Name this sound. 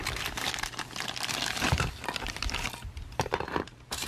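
plastic bag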